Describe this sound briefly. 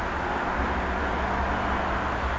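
Wind buffeting the microphone: a steady rushing noise with a heavy low rumble.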